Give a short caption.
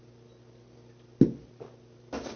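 Water poured from a plastic gallon jug into a cut-glass goblet, with plastic handling clicks before the pour.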